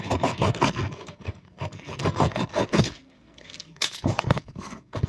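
Close-up rustling and scraping as a cardboard package and its contents are handled during an unboxing, in irregular spurts with a brief lull a little past the middle.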